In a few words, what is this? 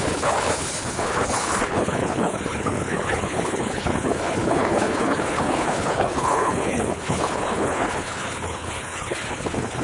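wind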